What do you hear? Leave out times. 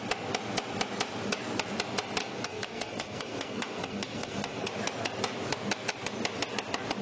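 Steel spatulas chopping fruit on the freezing pan of a roll ice cream (tawa ice cream) machine.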